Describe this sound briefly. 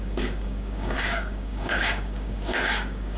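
Kitchen knife cutting a guava on a wooden cutting board.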